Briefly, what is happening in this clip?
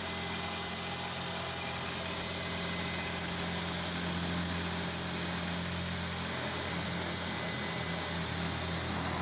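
Hilti electric core drill running steadily as its diamond core bit bores into a stone block with water cooling: an even motor whine with a high, constant tone over grinding noise.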